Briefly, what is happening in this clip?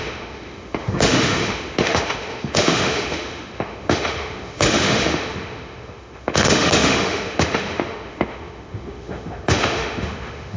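Fireworks exploding across a neighborhood.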